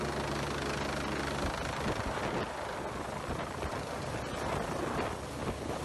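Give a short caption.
Fire-and-rescue helicopter hovering low overhead, loud and steady, with its rotor and turbine running throughout.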